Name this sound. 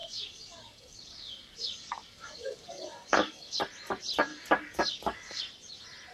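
bird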